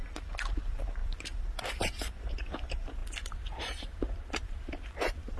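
Close-miked eating sounds: soft cream cake being spooned up and chewed, with irregular wet mouth clicks and smacks and a short scrape about halfway. A steady low hum runs underneath.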